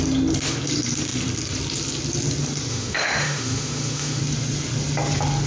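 Cumin seeds sizzling and crackling in hot oil in a steel kadai as a tadka is tempered, with a brief louder hiss about halfway through. A wooden spatula starts stirring the seeds near the end.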